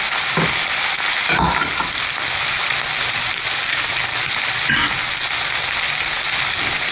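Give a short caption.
Egg omelet with ham and cheese sizzling steadily in a frying pan. A few short knocks sound over the sizzle.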